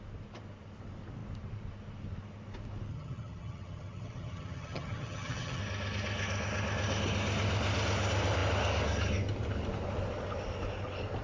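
Diesel locomotive pushing a snow plow through deep snow as it approaches and passes: a steady engine drone swells, joined by a rushing hiss of thrown snow, loudest about eight seconds in, then falls away.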